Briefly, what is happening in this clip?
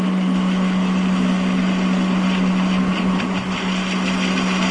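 Electric motor of a model boat running at a steady cruise throttle on a 3S battery, drawing roughly 30 to 35 amps.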